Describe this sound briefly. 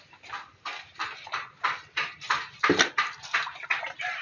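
Chickens calling.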